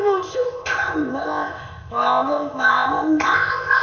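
A woman's voice singing unaccompanied, long notes that hold and slide in pitch, pausing briefly halfway. A few short sharp sounds cut in, about a second in and again near the end.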